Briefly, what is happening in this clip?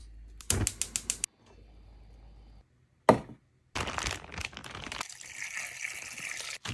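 Kitchen food-prep sounds.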